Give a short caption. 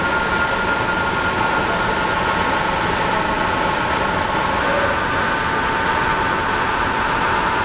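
Roll and stabilizer grinding machine running: a steady mechanical whir from its motors, with several steady high tones over an even noise.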